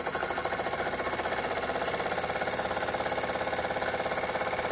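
Jensen 25GR toy steam engine running under steam on its first steaming, beating out a rapid, even rhythm at a steady speed.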